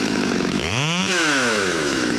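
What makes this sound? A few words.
chainsaw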